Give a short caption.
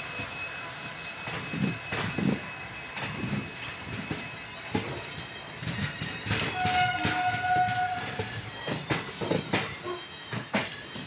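A WDP4D diesel-electric locomotive (EMD/General Motors design) under way, with a steady high jet-like whine over a rumble, and wheels knocking over rail joints.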